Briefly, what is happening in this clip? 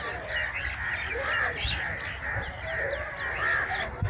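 A flock of mynas calling together: many short, harsh chattering calls overlapping without a break.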